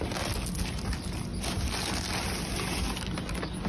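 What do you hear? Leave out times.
Handling noise as an insulated food-delivery bag is opened on a concrete porch and the order set down: rustling, with clothing brushing over the phone's microphone.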